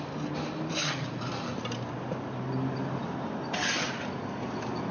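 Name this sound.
shovel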